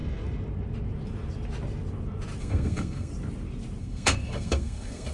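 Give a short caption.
Low steady hum of a tram standing at a stop, heard inside the vehicle.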